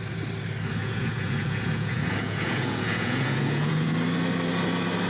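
Nissan Patrol off-roader's engine running under load as it works out of a muddy rut, the revs climbing gradually from about halfway through.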